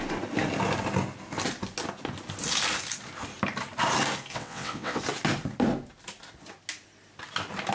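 Small Swiss army knife cutting through packing tape on a cardboard box, with irregular scraping, rustling and clicks of tape, cardboard and paper as the box flap is pulled open.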